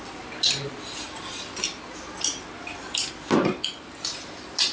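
Hands tearing crisp masala dosas and handling them on a foil-covered table: scattered sharp crackles and taps about once a second, with one louder knock about three and a half seconds in.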